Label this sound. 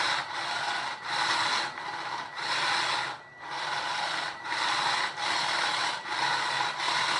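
electric motor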